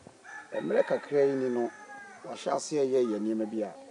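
A rooster crowing twice, each crow about a second long and ending in a held note.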